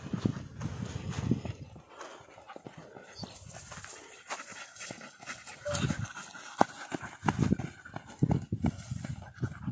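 Footfalls of a person and a husky running on a grassy slope, uneven thuds and scuffs, with irregular low rumbling from movement and wind at the microphone.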